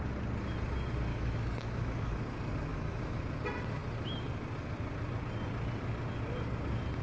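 Steady urban traffic noise with a low engine rumble, and a short beep about three and a half seconds in.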